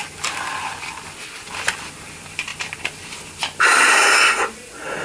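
A few light clicks as the strap clips of an elastomeric P100 half-mask respirator are fastened behind the head, then one loud breath through the mask, just under a second long, about four seconds in.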